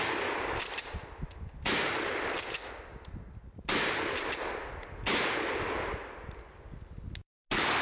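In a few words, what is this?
shotgun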